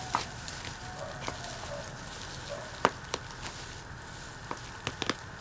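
Hand trowel digging in a potted plant's soil: scattered sharp clicks and scrapes as the blade works through the dirt, the loudest a little past halfway and a quick cluster of several near the end.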